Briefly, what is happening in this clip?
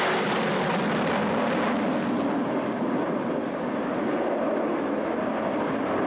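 Steady jet roar from a pair of Su-27 fighters flying in close formation.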